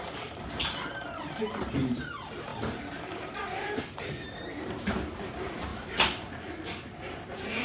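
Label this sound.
running tap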